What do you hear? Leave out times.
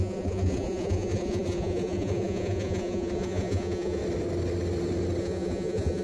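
Alsthom diesel locomotive working under power as it hauls a freight train toward the listener: a steady low drone.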